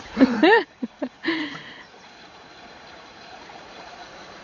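Steady rush of a fast-flowing river, after a few short voice sounds in the first two seconds.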